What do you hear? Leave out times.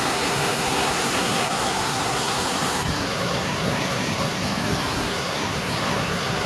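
Steady rushing roar of a waterfall and the water cascading over rock.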